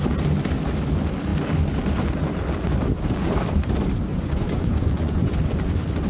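Fat-tyre electric scooter rolling over packed snow: a steady rumble from the tyres on the snow with many small crackles, and wind buffeting the microphone.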